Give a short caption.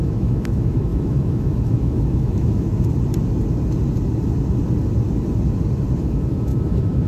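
Jet airliner cabin noise on final approach with flaps extended: a steady low rumble of engines and rushing air, with a faint steady whine above it, heard from inside the cabin.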